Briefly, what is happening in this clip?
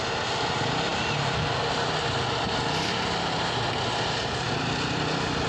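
Railway ballast tamping machine's engine running.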